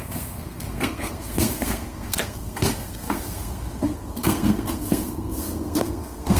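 Scattered light taps and knocks of a baby's hands and knees on the hollow plastic base of a toy activity house as the baby crawls through it, with soft rustling and a louder shuffle near the end.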